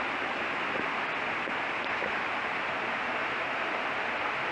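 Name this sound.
background noise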